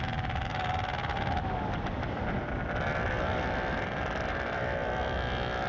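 Superbike engine running at road speed, with heavy wind rumble on the microphone. The engine note shifts a little about one and a half to two and a half seconds in.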